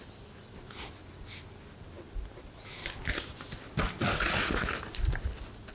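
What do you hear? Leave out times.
Ballpoint pen writing on paper, with soft scratches.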